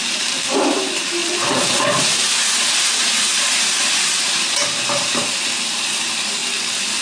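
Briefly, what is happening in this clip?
Shredded cabbage and carrot sizzling in a frying pan as they are stir-fried with chopsticks and a spatula.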